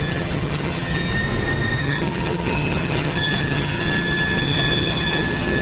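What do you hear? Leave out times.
Train of loaded coal cars rolling through a curve: a steady rumble of steel wheels on the rails, with wheel flanges squealing on and off in high, shifting tones.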